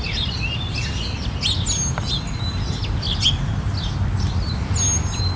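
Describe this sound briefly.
Small birds chirping busily, many short high calls overlapping, over a steady low rumble.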